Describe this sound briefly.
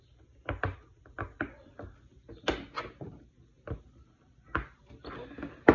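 Silicone pop-it bubble fidget toy being pressed bubble by bubble with the fingertips.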